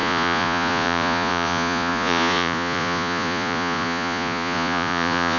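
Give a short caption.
Diesel engines of heavy dump trucks running under load across a construction site.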